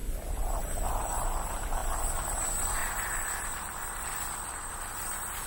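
Gotway (Begode) RS HS electric unicycle rolling over cobblestones: a low rumble of the tyre on the stones with a steady high-pitched whine from the hub motor.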